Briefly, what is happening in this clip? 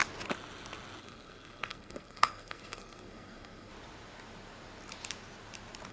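Beagle gnawing a knotted rawhide chew bone: irregular sharp crunches and clicks of teeth on the hard rawhide.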